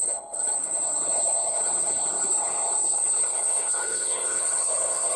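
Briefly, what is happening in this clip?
An old lathe's electric motor run up by an NF-9000 variable frequency drive with its carrier set to 8 kHz. A steady high-pitched whistle at the carrier frequency sits over motor tones that rise steadily in pitch as the drive ramps the speed up toward 50 Hz.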